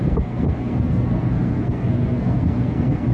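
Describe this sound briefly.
Saijo Denki air conditioner condenser running steadily: a low, even hum under the rush of air from its plastic-bladed fan, with scattered brief pops.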